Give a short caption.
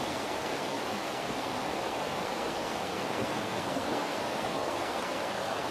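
Steady, even rushing ambient noise with no distinct events.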